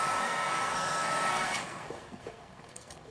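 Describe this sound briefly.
Hot-air heat gun running steadily while it heats a smartphone's display: a whining fan motor over a rush of air.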